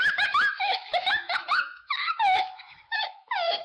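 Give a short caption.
A child laughing and squealing in quick, high-pitched bursts that rise and fall.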